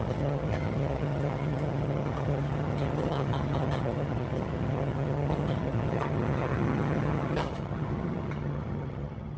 Yongyuan Rd., Yonghe Dist., New Taipei City - In the restaurant
In the restaurant, Sony ECM-MS907, Sony Hi-MD MZ-RH1